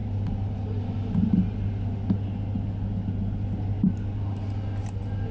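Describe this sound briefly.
Small clicks and taps of a small screwdriver and fingers handling a metal watch case and bracelet.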